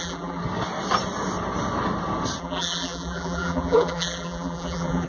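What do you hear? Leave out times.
Diesel engine of a Volkswagen Constellation dump truck running alongside a motor grader's engine.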